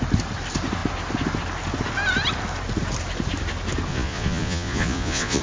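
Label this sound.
horse hooves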